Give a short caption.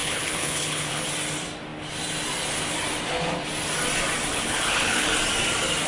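Rear-wheel-drive RC drift car's tyres sliding and scrubbing across a concrete floor as it drifts, a continuous rubbing hiss over a faint steady hum.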